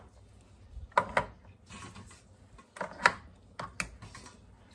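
Boiled eggs knocking against a stainless steel colander and a clear plastic egg container as they are moved into it: a string of light clicks, some in quick pairs.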